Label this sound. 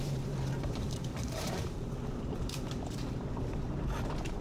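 4x4 engine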